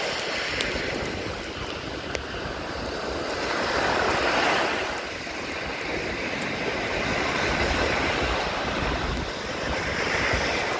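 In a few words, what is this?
ocean waves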